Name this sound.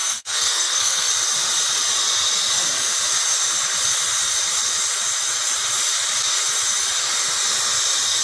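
torch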